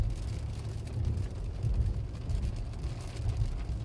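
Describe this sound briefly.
Heavy rain pattering on a car's windshield and roof, heard from inside the cabin over the low rumble of the moving car.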